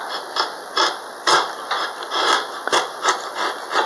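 Drawknife shaving a wooden spoon blank held in a spoon mule: a series of short, quiet pulled cuts, about two a second, each a brief scrape of the blade through the wood as it takes a shaving.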